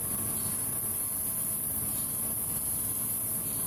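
Cam grinding machine running steadily as it grinds the lobes of a 5.9 Cummins camshaft under a pouring stream of coolant oil: an even hum with faint steady tones and a high hiss.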